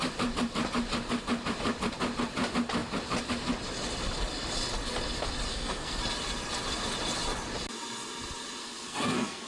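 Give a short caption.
Railway locomotive running with a rapid, even beat over a steady hum.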